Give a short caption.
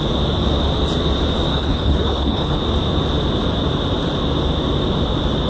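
Vertical wind tunnel running at flying speed: a steady loud rush of air with a steady high whine over it.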